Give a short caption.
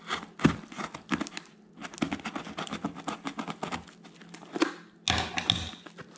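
Packaging being unwrapped by hand: irregular crinkling and rustling with frequent sharp clicks and taps.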